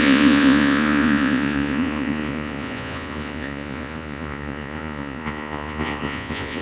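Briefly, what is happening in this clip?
Amtrak passenger cars rolling past, steel wheels running on the rails with a steady low hum.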